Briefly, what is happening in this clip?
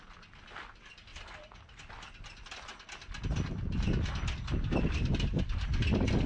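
Wind buffeting the camera microphone.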